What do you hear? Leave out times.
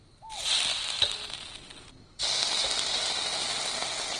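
Meat sizzling in hot fat, a dense hiss that cuts in and out a few times, with a few sharp clicks.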